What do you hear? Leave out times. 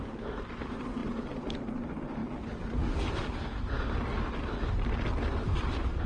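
Wind buffeting the camera microphone over the rumble of mountain-bike tyres on a dirt trail, with scattered clicks and rattles from the bike.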